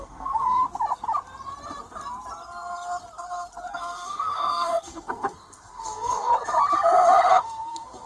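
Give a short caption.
Chickens clucking and calling throughout, with a rooster crowing.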